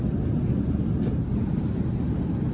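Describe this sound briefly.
Steady roar of airflow and engines inside an Airbus A380's passenger cabin in cruise, a deep, even noise with a couple of faint clicks.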